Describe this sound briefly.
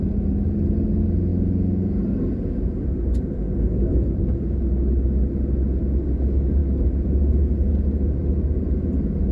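A car driving along a paved road, heard from inside the cabin: a steady low rumble of engine and tyres, with a faint engine hum that comes and goes.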